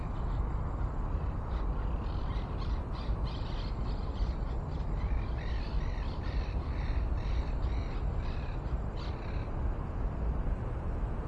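Birds calling in a quick series of short, arched notes, densest from about five to nine seconds in, over a steady low rumble.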